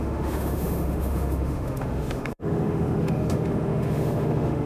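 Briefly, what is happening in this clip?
Truck engine running steadily, a low hum heard from inside the cab.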